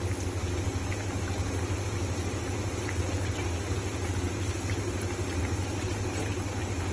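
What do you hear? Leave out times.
Hot oil sizzling steadily around lentil-batter fritters deep-frying in a pan, with faint scattered crackles over a low steady hum.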